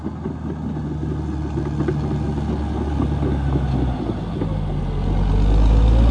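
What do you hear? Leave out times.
Caterpillar D6R XL bulldozer's diesel engine working under load as the dozer pushes earth with its blade.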